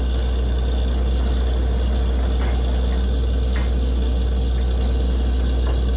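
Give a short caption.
Borewell drilling rig's engine running steadily.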